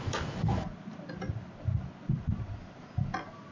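Computer keyboard being typed on: a handful of short, irregular key clicks and taps.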